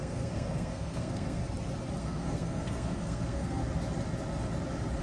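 A steady mechanical drone with a low rumble and a faint constant hum, unchanging throughout.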